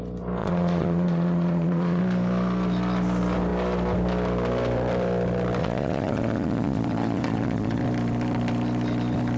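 2022 Subaru WRX's turbocharged 2.4-litre flat-four idling steadily on its quad-tip exhaust shortly after a cold start, loud. It gets louder about half a second in.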